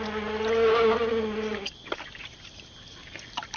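A flying insect buzzing close by in a steady, slightly wavering hum that cuts off suddenly about one and a half seconds in. After it stops, only faint scattered clicks and soft wet sounds remain.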